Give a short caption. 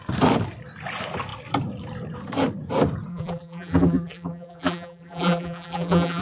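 Fish being handled in and over a plastic icebox on a wooden boat: irregular knocks, thuds and wet handling noises.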